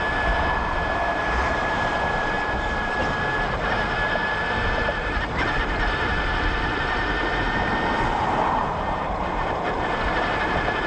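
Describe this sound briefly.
Brammo Empulse R electric motorcycle's drive motor whining over steady wind and road rush at freeway speed.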